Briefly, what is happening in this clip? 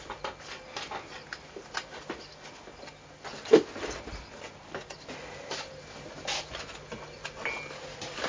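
Hands working a deer's glued skin over a taxidermy form: scattered rustles, soft taps and knocks of handling.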